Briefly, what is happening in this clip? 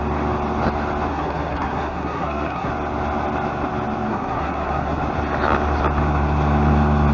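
Speedboat engine running steadily at speed.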